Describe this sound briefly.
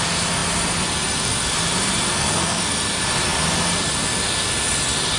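Steady jet aircraft noise on an airport apron.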